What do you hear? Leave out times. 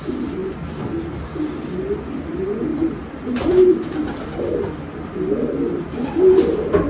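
Racing pigeons cooing in their loft, a continuous overlapping chorus of low, warbling coos, with a few faint clicks.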